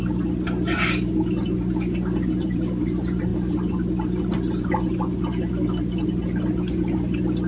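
Aquarium water running with scattered faint drips over a steady low electrical hum, with a brief louder splash about a second in.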